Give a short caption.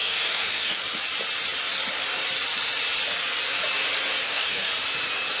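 Hand blade shears cutting through a sheep's wool fleece: a steady, hissing rustle of blades working through the wool.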